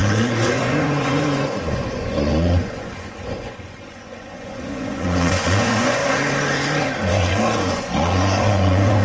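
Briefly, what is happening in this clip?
Four-wheel-drive's engine running and revving off-road, its pitch rising and falling.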